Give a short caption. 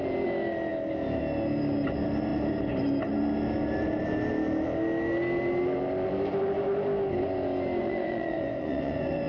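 Race car's engine heard from inside the cockpit, its pitch climbing and falling in two slow waves as the car laps the oval: the engine winds up along each straight and drops back into each turn.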